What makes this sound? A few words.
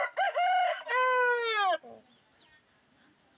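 rooster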